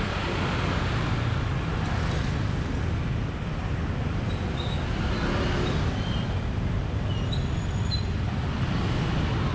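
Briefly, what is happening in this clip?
Steady road-traffic noise of a busy city street, a continuous low rumble of passing vehicles with no pauses.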